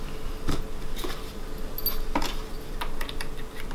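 Scattered small clicks and taps of plastic and metal parts of a ski and snowboard rack adapter being handled and fitted together by hand, a few separate knocks spaced irregularly.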